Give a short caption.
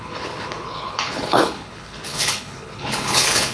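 Multimeter test probes and their leads being handled: irregular clicks, taps and rustles as the probes are swapped and laid against the coil terminals.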